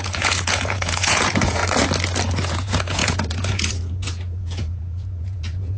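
Trading-card pack wrapper being torn open and crinkled, a dense crackling for about four seconds that thins out to a few crinkles.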